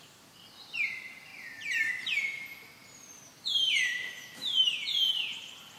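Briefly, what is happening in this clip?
Birds calling.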